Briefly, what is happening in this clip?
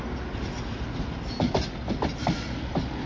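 71-605 (KTM-5) trams running on street track.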